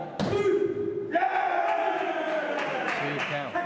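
A man's voice singing two long held notes, the second starting higher and sliding slowly down in pitch for over two seconds. A single sharp smack comes just before the first note.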